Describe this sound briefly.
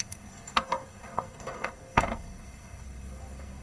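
Plastic clicks and knocks of multimeter test probes being handled and pushed into the sockets of a power inverter's AC outlet.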